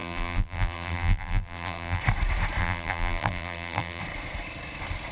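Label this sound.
dirt bike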